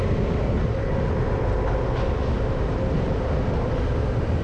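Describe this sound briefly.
Steady rumbling wind and road noise on a moving bicycle's microphone.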